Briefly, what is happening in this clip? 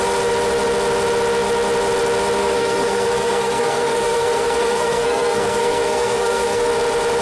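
FPV quadcopter's brushless motors and propellers running at steady climb power, a constant multi-tone whine heard through the onboard camera.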